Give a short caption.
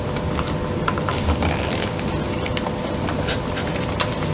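Light, irregular clicks and rustles of hands working the laces and straps of a glossy black Pleaser Flamingo-800-20 lace-up platform bootie as it is put on, over a faint steady hum.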